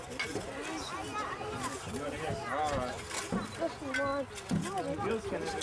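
Several voices chatter in the background while steel shovels scrape and knock in soil, digging the earth cover off a steaming hangi pit, with a few sharp clinks.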